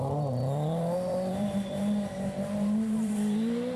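Volvo rally car's engine pulling hard on a gravel stage. Its note dips briefly near the start, then climbs and holds high as the car accelerates away, with gravel spraying from the tyres.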